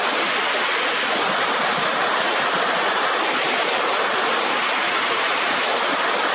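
Steady rushing of flowing river water, an even hiss with no bird calls.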